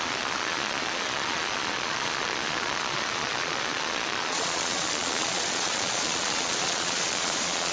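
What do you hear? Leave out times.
Rainforest stream cascading over rocks.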